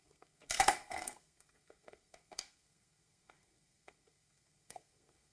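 Handling noises from tool and hand work on a small acrylic-and-metal 3D printer frame: a short clatter about half a second in, then scattered light clicks and taps.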